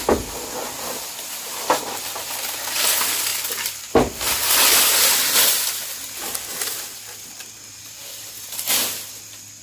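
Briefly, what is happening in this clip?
Irregular knocking, clattering and crunching of hard materials being handled and broken.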